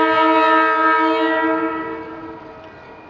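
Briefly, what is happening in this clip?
A run of diesel locomotive air horns, one engine after another, including DE, DH and DSC class shunters.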